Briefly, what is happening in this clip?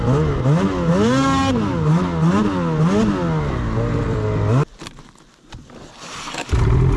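Snowmobile engine revving up and down over and over as it is ridden through deep powder snow, the throttle constantly worked.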